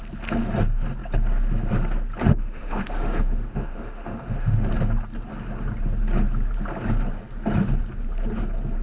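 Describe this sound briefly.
Water rushing and splashing along the hull of an Optimist sailing dinghy as it sails through chop, with irregular slaps of waves against the hull and wind buffeting the microphone.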